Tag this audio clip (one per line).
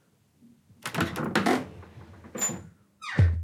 doors
squeaky
close
closing
wooden
open
gate
opening
door